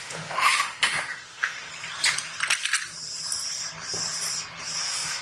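Cotton fabric pieces being handled on a sewing table: rustling and a few sharp clicks, then a rhythmic swishing of fabric rubbed back and forth, under a low steady hum.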